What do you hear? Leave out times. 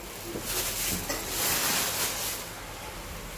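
Thin plastic shopping bags rustling and crinkling as hands dig through groceries.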